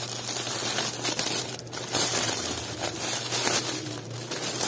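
Clear plastic packaging bag crinkling and rustling as hands pull folded polo-shirt uniforms out of it.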